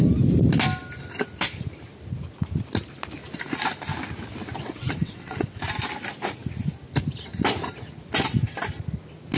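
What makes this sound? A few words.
knocking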